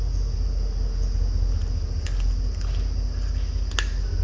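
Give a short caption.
A cat chewing a chicken foot: scattered sharp crunches of bone and gristle, over a steady low hum.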